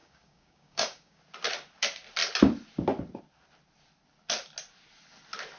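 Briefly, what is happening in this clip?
Elite Force Legends Saddle Gun lever-action airsoft rifle being worked by hand: sharp mechanical clicks and clacks from the lever and action.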